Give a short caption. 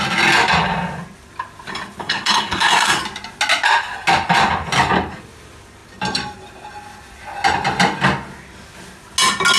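Glasses and ceramic plates knocking and clinking against each other and the stone counter as a dishwasher is unloaded and the dishes are put away: an irregular series of short sharp clinks, some in quick clusters.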